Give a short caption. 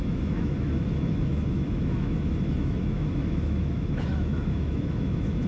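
Steady cabin noise of a Boeing 737-900 airliner on approach, heard from a seat beside the wing: a deep, even rumble of the CFM56 turbofan engines and rushing airflow, with a faint steady high tone above it.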